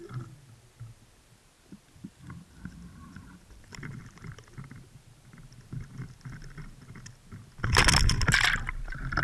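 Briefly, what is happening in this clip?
Water heard through an underwater camera's housing.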